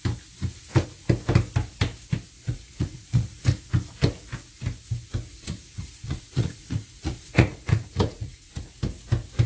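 Hands patting and pressing a thin sheet of oiled msemen-style dough out against a stone countertop, a quick even run of soft thumps about four a second.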